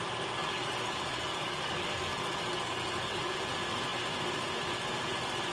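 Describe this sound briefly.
Bideli 2 kg propane drum coffee roaster running as it preheats.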